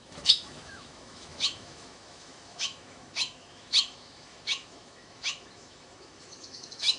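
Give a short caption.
Barn swallow nestlings and adults at a mud nest: bursts of rapid, high chirping and twittering as an adult comes in to feed, with a quieter stretch of single spaced chirps in between.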